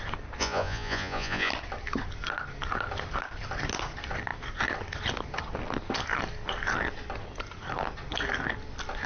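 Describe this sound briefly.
Pieces of a small earthenware clay pot being bitten and chewed: irregular sharp crunches and cracks, one after another.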